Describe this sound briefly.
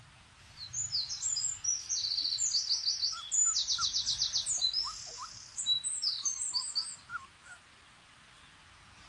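Short high puppy whimpers and squeaks from border collie puppies.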